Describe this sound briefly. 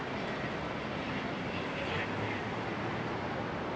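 Steady running noise of a moving vehicle heard from aboard: an even rumble and rush with no distinct events.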